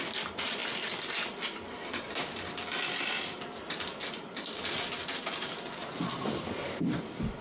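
Crinkling of small clear plastic packets and scattered light clicks of small hardware being handled and set on a wooden table, with one louder knock about six and a half seconds in.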